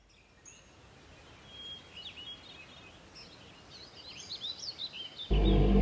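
Birds chirping and twittering, many quick rising and falling calls, fading in. About five and a half seconds in, a loud, low, steady drone cuts in suddenly and drowns them out.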